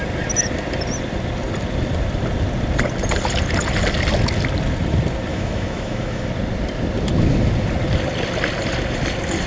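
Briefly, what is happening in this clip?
Small boat's motor running steadily at trolling speed, with water noise around the hull.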